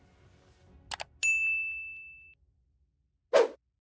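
A computer mouse click, then a single bright ding that rings out and fades over about a second. Near the end, a short loud hit.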